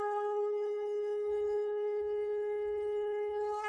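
Conch shell (shankh) blown in one long, loud, steady note that breaks off near the end.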